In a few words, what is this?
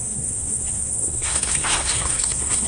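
fish splash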